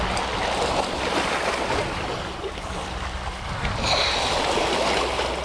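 Wind buffeting the microphone, with a steady rush of seawater washing against the rocks of a breakwater.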